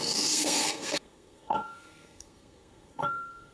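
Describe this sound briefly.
Kitchen knife cutting a crisp apple on a wooden cutting board: repeated crunching slices and knocks of the blade on the board. After the cutting stops, five separate light clinks, each with a short ring.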